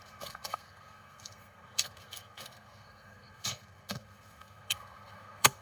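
Metal shovel working dry, stony dirt: an irregular scatter of sharp clicks and knocks as the blade meets soil and stones, the loudest near the end.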